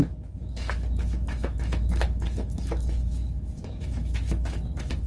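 Tarot cards being shuffled and handled: a run of light, irregular clicks and flicks over a low steady hum.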